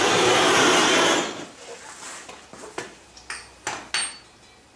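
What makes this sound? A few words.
gas torch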